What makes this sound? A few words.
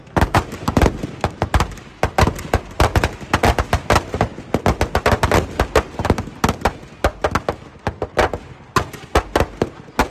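firecrackers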